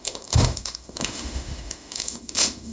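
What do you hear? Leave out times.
Thin plastic film on a new Rubik's-type cube crinkling as it is handled and cut open with scissors.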